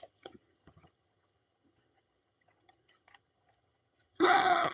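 Soft paper rustles and light taps as a photobook and its cards are handled. Near the end comes a short, high, excited vocal exclamation, the loudest sound.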